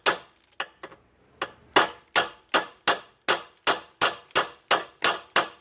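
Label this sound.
hammer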